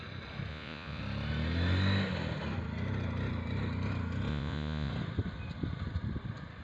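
Motorcycle sidecar tricycle passing close by, its engine rising in pitch as it pulls up and is loudest about two seconds in, then running steadily as it goes past. A few low thumps come near the end.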